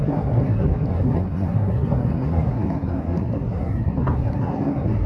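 Wind rumbling steadily on the microphone, mixed with water noise from a paddle boat moving across the lake.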